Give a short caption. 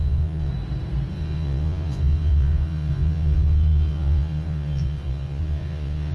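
A low, steady rumble of background noise that swells and fades.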